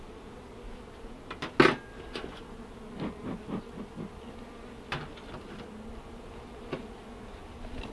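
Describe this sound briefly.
Honeybees buzzing steadily around an open hive, a continuous low hum, with scattered clicks and knocks over it.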